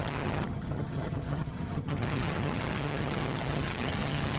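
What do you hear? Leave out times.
DJI Phantom quadcopter's motors and propellers humming steadily as picked up by its onboard camera, with wind buffeting the microphone. The hum's pitch wavers slightly as the motors change speed.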